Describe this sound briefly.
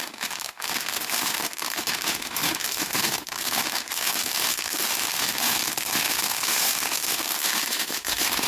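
Clear plastic bags crinkling and rustling as pink plastic toy kitchen pieces are handled and unwrapped, in long stretches broken by a few short pauses.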